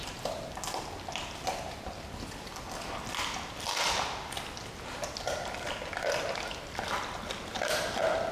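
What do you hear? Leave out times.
A Doberman eating a whole raw turkey off a tile floor: irregular crunching, tearing and tapping as it chews on the carcass.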